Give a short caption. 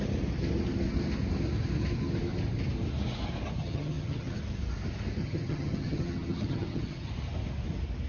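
Loaded coal cars of a freight train rolling past close by at low speed: a steady rumble of steel wheels on rail.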